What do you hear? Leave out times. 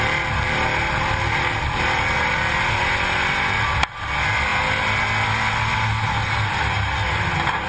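Race car on slick tyres driving at speed, heard from a camera in the wheel well: the engine's pitch rises and falls as it speeds up and slows, over a steady rush of tyre and wind noise, with a few brief dips in loudness.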